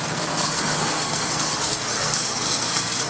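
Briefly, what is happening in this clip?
John Deere tractor's diesel engine running steadily as it pulls a spring-tine harrow through dry soil, with a strong high hiss over the engine note.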